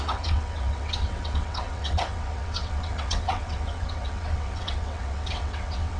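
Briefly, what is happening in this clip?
Computer keyboard keystrokes, faint and irregularly spaced, as a sentence is typed slowly, over a low steady hum.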